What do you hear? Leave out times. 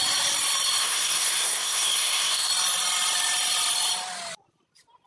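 Electric angle grinder cutting through a ceramic wall tile.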